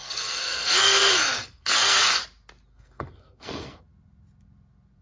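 DeWalt 20V cordless drill drilling a small hole through a thin Lexan polycarbonate tail piece. The motor whines, spins up hard twice in short bursts with the pitch rising and falling, then gives a click and one brief last spin.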